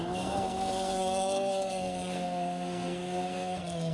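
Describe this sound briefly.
Rally car engine at high revs as the car comes through a bend on a gravel stage.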